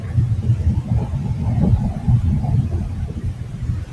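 Low, uneven rumbling background noise, like vehicle or road noise picked up by an open call microphone, with faint muffled sounds over it.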